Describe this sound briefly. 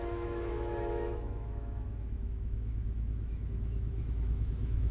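An Amtrak train rushing past.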